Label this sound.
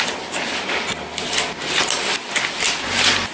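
drill press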